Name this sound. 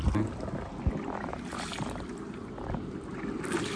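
canoe paddle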